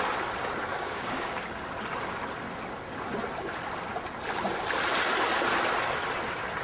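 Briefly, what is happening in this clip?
Ocean waves washing onto a shore.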